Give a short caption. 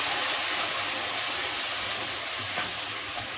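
Wet onion paste sizzling in hot ghee in a stainless-steel kadai with fried whole spices, a steady hiss that slowly dies down as the paste cools the fat.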